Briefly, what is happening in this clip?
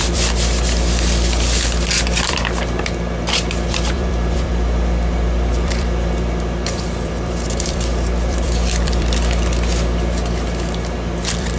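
Finger-pump spray bottle of homemade liquid-watercolour spray misting colour through a stencil onto deli paper.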